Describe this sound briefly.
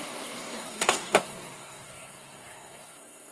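Shop vacuum motor running steadily.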